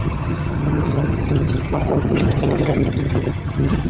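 Advancing aa lava front: a cluster of sharp cracks and clinks as crusted lava blocks break and tumble about two seconds in, over a low wind rumble on the microphone.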